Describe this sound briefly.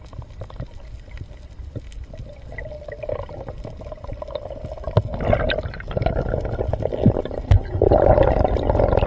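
Muffled underwater noise heard through an action camera's waterproof housing.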